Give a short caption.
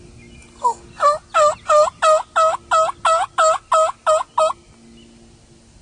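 Turkey yelping.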